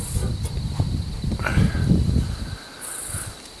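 Crickets chirping in repeated high-pitched pulses about half a second long over a steady high trill. Low knocks and rustling of someone climbing down a ladder run through the first two and a half seconds, then go quiet.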